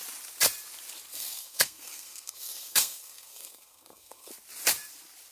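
A long-handled hand tool chopping into soil and weeds: four sharp strikes about a second apart, with a longer gap before the last.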